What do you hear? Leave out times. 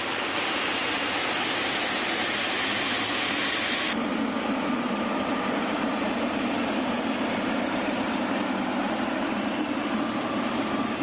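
Boeing 777F freighter's GE90 turbofans at low taxi power close by: a steady jet whine over a rushing rumble, slowly getting louder.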